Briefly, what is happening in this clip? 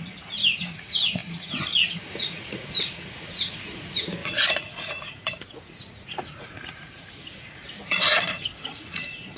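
Steel ladle and pots clinking: a handful of sharp clinks spread out.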